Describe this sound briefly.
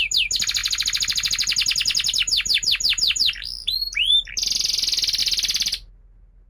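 Domestic canary singing.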